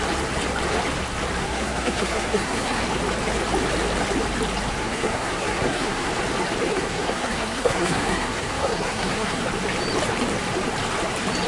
Ardeshir Palace, Fars Province, Iran. - Stream by the Ardeshir Palace
Stream flowing from a pond in the garden of the ruins of the Ardeshir Palace.
استان فارس, ایران, January 2019